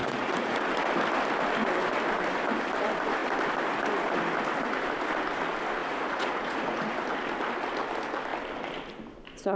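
Audience applauding, a dense patter of many hands that slowly weakens and dies away after about nine seconds.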